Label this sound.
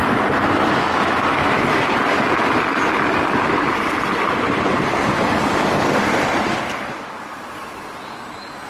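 road traffic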